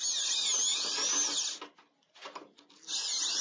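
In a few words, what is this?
power drill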